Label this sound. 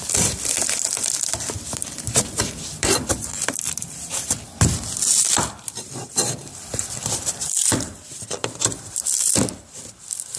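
pry bar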